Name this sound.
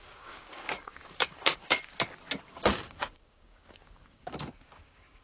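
clicks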